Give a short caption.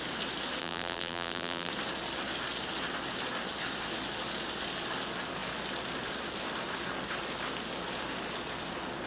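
Heavy rain falling steadily on a flooded street and an awning, with runoff pouring off the awning's edge.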